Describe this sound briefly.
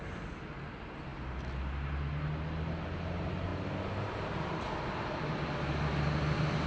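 Modernised Berlin S-Bahn class 480 electric multiple unit, fitted with replacement traction control, running into the station. It grows louder as it approaches, and its motor whine falls steadily in pitch as it slows along the platform.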